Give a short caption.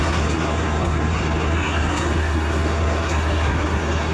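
Freight train of covered and container wagons rolling past on the rails: a steady rumble of wheels with two short, high wheel squeals.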